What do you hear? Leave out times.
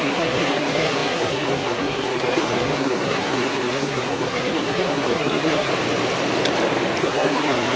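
Steady rushing of the turbulent water churning below a dam.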